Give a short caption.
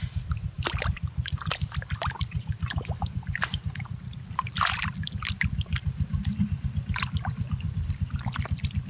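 Muddy water trickling and dripping over wet mud, with scattered sharp drips and squelches. Underneath runs a steady, rapid low throb.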